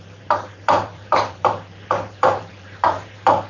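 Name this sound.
stylus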